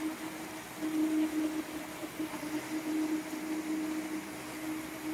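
70-type silage baling and wrapping machine running while chopped straw is fed in: a steady motor hum over a rough mechanical noise that rises and falls.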